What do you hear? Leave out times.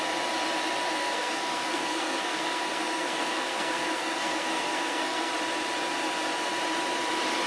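Elegoo Neptune 4 Plus 3D printer: a steady whir of its fans with a thin steady tone.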